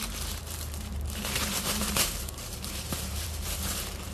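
Clear plastic wrapping crinkling and rustling as it is handled and pulled off a pair of rubber slippers, with a steady low hum underneath.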